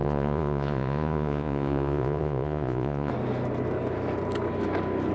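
A steady low mechanical drone, an unseen engine or machine running, with a faint constant high whine above it.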